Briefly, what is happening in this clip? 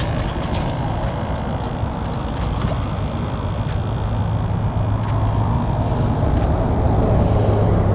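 Steady highway traffic noise with a low hum from passing vehicles.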